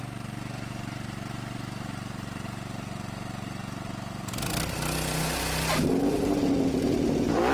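Honda RC211V MotoGP bike's 990 cc V5 four-stroke engine idling steadily. About four and a half seconds in its note rises and holds higher, and near the end sharp throttle blips each climb and fall back quickly.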